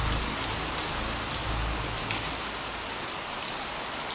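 Steady rain falling, an even hiss with a low rumble underneath that swells briefly at the start and again about two seconds in, the whole bed slowly fading out.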